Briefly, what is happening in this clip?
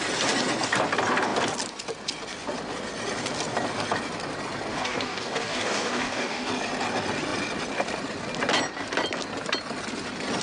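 Loaded mine cart rolling on narrow-gauge rails, its wheels rumbling and clattering.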